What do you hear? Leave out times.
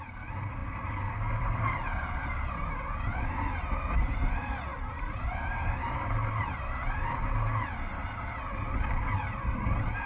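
Electric drive motor and plastic gears of a Lego Technic model Unimog whining as it drives.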